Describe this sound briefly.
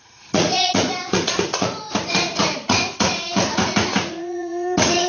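A child singing while beating drumsticks on a cardboard box as a makeshift drum.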